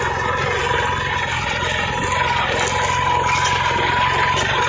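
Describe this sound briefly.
Captain mini tractor's diesel engine running steadily under load, pulling a two-bottom plough through dry soil. A steady high whine sits over the engine note.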